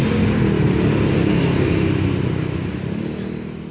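Street traffic on a busy city road: motorcycles and cars running past with a steady engine rumble that gradually fades toward the end.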